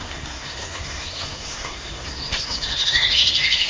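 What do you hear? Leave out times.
Songbirds chirping.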